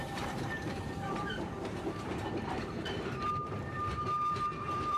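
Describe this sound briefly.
Narrow-gauge steam locomotive and its wooden coach approaching and passing close by, growing steadily louder.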